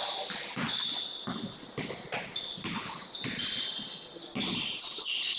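Basketball dribbled on a hardwood gym floor, bouncing about twice a second, with short high squeaks of sneakers on the court as players move.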